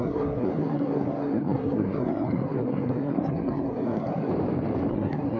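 Steady wind buffeting the microphone on a moving electric bike, with the hiss of tyres on wet pavement.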